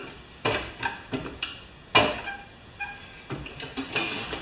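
Irregular metal knocks and clunks as a stripped Craftsman snowblower's transmission body, with its handlebars on, is tipped over and shifted on a wooden dolly; the loudest knock comes about two seconds in, with a quick cluster near the end.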